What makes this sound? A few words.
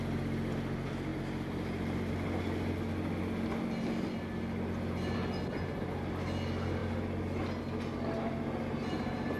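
train cars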